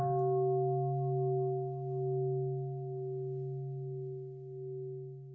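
A meditation bowl bell struck once, ringing out in a few steady tones that slowly fade with a gentle wavering pulse.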